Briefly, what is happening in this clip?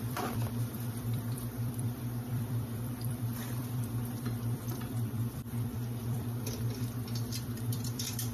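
Battered onion rings deep-frying in hot oil in a cast-iron skillet: a steady sizzling hiss, with a few sharp clicks scattered through, over a steady low hum.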